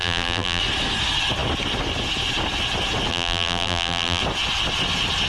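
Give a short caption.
Steady wind and road noise from a road bicycle at race speed, a loud rush heavy in the low end on a bike-mounted camera's microphone.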